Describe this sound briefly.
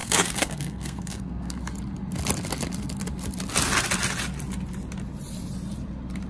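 Plastic potato chip bag crinkling and crackling as it is handled and pulled open.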